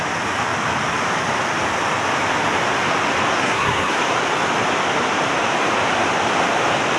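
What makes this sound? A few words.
river rapids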